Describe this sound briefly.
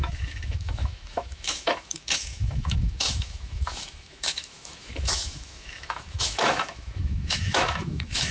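Dry branches being hacked by hand with a blade for firewood.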